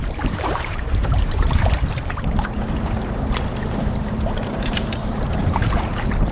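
Sea kayak being paddled: the paddle blades dip and splash in rough strokes and water slaps along the hull, with wind buffeting the microphone as a steady low rumble.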